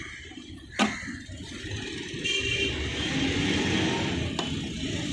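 A sharp click about a second in, then steady street-traffic noise grows louder as a motor vehicle passes close by.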